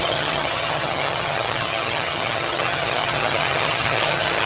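Steady machine noise: an even rushing hiss over a low hum, cutting in abruptly and stopping near the end.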